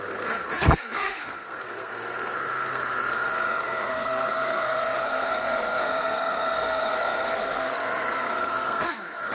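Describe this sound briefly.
Novarossi 528 XRS nitro engine in an RC truck idling with a high, buzzing note. It is blipped to high revs in about six short, loud bursts. Later the pitch shifts and glides as the truck drives off.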